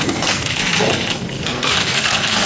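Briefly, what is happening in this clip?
Several DSLR camera shutters firing in rapid bursts of clicks, overlapping and pausing briefly between bursts.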